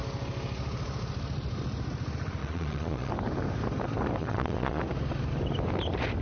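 Wind buffeting the microphone of a moving two-wheeler, over the steady low rumble of its engine and tyres on the road.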